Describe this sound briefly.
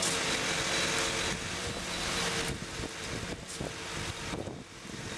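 Concrete pump running steadily as it pushes concrete out through its delivery hose, a loud, even engine drone.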